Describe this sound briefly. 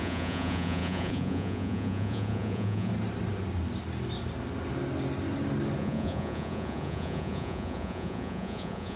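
Road traffic: a motor vehicle's engine runs and passes.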